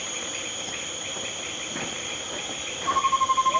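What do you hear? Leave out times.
Pygmy-owl calling.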